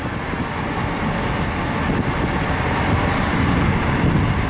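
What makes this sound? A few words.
car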